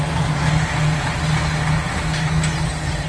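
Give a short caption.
Diesel-electric locomotive engine running with a steady low drone.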